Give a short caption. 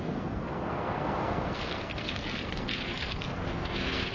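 Wind buffeting the microphone over ocean surf breaking on a pebble beach.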